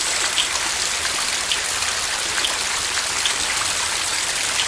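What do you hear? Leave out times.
Steady running and trickling water in a koi pond, dotted with small drips and splashes.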